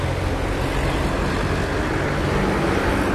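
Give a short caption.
Yoro Railway electric train approaching, its running noise a steady hum with a rail rumble that slowly grows louder.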